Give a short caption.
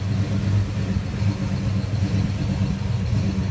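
1970 Pontiac GTO's V8 engine idling steadily.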